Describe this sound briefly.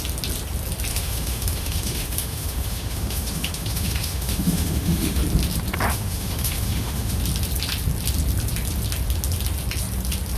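Rain falling during a thunderstorm, with many small close ticks of drops hitting a surface over a steady low rumble.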